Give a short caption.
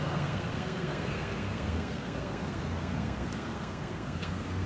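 Steady ambient road traffic noise, with motor vehicle engines running and indistinct background voices.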